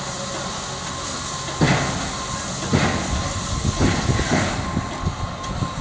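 Steam locomotive standing on a turning turntable, its steam hissing steadily, with a faint steady whine and sharp knocks about once a second, coming more often near the end.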